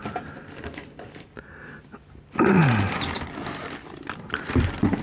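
Clear plastic bag crinkling and rustling as it is grabbed and pulled out of a cardboard box, starting loudly about halfway in after a few faint handling clicks.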